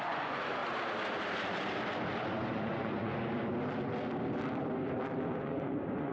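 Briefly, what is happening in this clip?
Su-27 fighter jets flying over in a five-ship formation, their jet engines making a loud, steady roar.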